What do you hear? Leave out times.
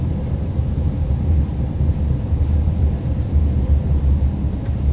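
Steady low rumble of a passenger train running along the track, heard from inside the carriage.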